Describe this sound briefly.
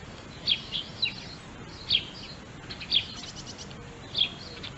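Small birds chirping and calling.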